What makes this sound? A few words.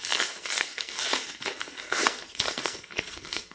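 plastic wrapper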